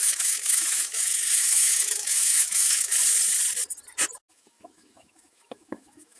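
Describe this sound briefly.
Hand scraping and abrasive rubbing on a knife's wooden handle and bolster, in two long spells of steady rasping with a short break between.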